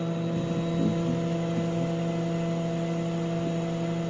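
Small electric fan motor spinning the fan on a balancing machine, a steady even hum with a clear pitch and overtones, during a balancing run in which the fan still reads well out of balance.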